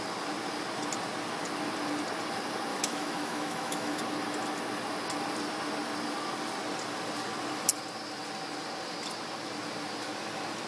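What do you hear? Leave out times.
Clicks of rope-access climbing gear as a worker ascends a rope in a bosun's chair.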